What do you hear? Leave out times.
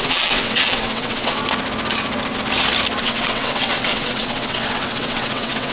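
Aluminium foil crinkling and crackling in irregular bursts as a foil packet is pulled open by hand and with a fork, over a steady hiss.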